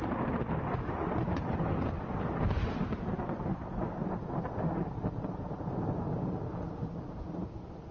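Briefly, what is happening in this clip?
Recorded thunderstorm.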